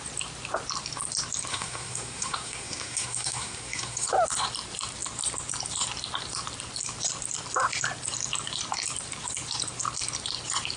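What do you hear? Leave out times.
Rabbit chewing cranberries close to a microphone.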